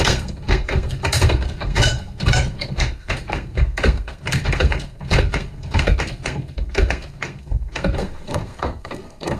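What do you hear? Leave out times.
A quick, irregular run of clicks, taps and knocks from hand work on a log wall.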